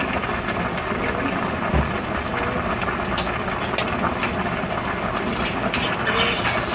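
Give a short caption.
Linked pork longganisa sausages simmering in a metal pot, a steady cooking sound, with scattered sharp clicks of kitchen scissors snipping the sausages apart and metal tapping the pot.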